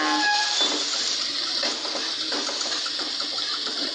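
Chopped garlic and chilies sizzling in hot oil in an aluminium wok, with a metal spatula scraping and knocking against the pan as they are stirred.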